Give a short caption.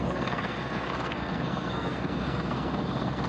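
Royal Navy AgustaWestland Merlin HM2 helicopter hovering close by: steady rotor thrum and engine noise from its three turboshaft engines, with a thin high whine over it.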